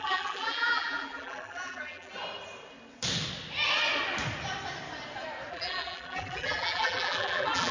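Volleyball being struck during a rally in a gymnasium: a sharp hit about three seconds in, likely the serve, then several more hits roughly every one to two seconds, ringing in the large hall. Players' and spectators' high voices call and shout throughout.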